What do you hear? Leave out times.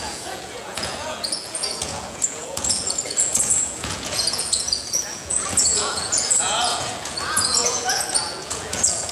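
Basketball being dribbled on a wooden gym floor, with players calling out in the echoing hall.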